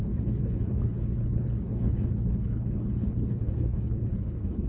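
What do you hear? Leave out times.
Car driving along a road: a steady low rumble of engine and tyre noise.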